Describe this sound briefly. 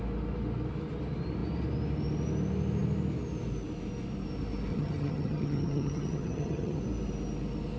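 City bus engine pulling along the street, heard from inside the passenger cabin.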